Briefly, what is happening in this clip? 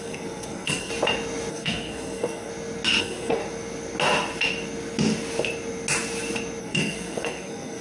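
Irregular sharp knocks and clicks of metal kitchen tools being handled during tortilla making, some with a short ring, over a faint steady hum.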